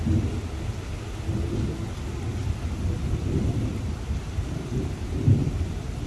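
Thunder rumbling low and continuously, swelling about half a second in and again near the end, with rain falling.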